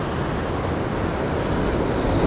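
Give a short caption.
Sea surf breaking and washing over rocks, with wind rumbling on the microphone; a steady rush of noise.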